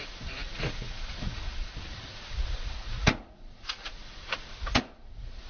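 Two shotgun shots about a second and a half apart, each a sharp, very loud crack, fired at incoming ducks.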